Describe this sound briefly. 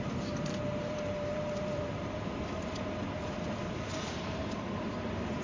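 A heavy vehicle passing in street traffic.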